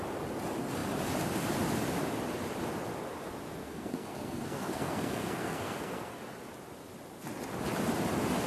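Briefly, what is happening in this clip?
Small surf waves breaking and washing up a sandy beach.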